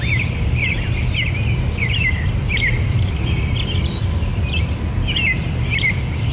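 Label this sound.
birds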